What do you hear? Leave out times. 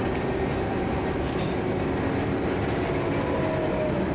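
Inside a city bus on the move: steady engine drone and road rumble, with a whine that rises in pitch several times as the bus gathers speed.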